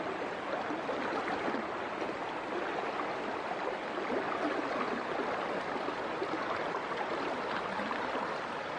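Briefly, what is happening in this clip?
Fast, muddy river water rushing steadily over rapids, with a continuous churning splash.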